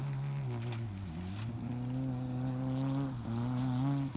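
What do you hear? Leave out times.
Rally car engines revving hard.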